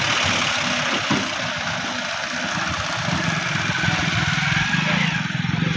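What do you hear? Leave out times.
A vehicle engine running steadily under a broad, continuous hiss of outdoor noise.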